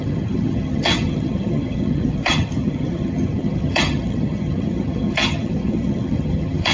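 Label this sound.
metronome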